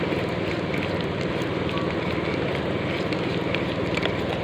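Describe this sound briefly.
Steady rushing outdoor background noise.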